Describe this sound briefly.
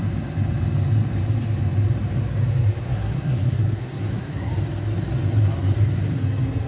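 Holden Commodore 3.0-litre petrol V6 idling steadily with the bonnet open.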